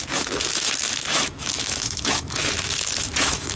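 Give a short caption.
Hands squishing and pressing a clear-glue slushy slime packed with flat opaque beads, giving a steady run of crunching crackles.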